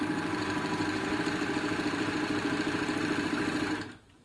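Elna Lotus SP sewing machine running steadily at speed, sewing a narrow zigzag satin stitch, then stopping abruptly about four seconds in.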